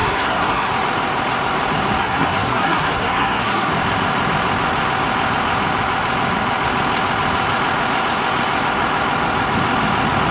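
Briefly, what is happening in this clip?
Bucket truck's engine idling steadily.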